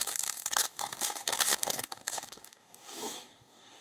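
Foil wrapper of a 2013 Panini Prizm football card pack being torn open and crinkled by hand: a dense, rapid crackle for about the first two and a half seconds, then fainter rustling.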